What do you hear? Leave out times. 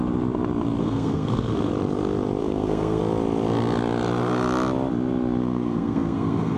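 Pitbike supermoto's single-cylinder engine heard from on the bike at racing pace: the revs climb again and again, drop sharply on each gear change or throttle lift, and fall away into corners.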